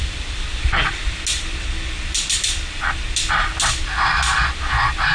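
Pet red fox trotting across a tile floor, its claws giving a string of sharp, uneven clicks, with a brief squeak about a second in and rough hissy sounds near the end.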